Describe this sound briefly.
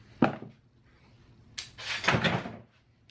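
Steel chisel scraping and chipping at hardened epoxy along a plywood seam, a long run of sharp ticks and scrapes.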